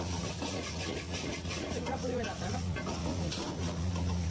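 Chowmein stir-frying in a wok: the noodles sizzle while a long-handled metal spatula scrapes and clicks against the pan again and again. A steady low hum runs underneath.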